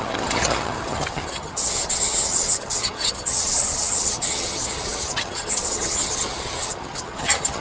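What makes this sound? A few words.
paint sprayer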